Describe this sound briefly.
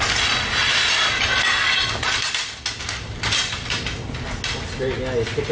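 Metal frame poles of a TRAK folding kayak clattering and clinking against each other as they are handled and fitted together.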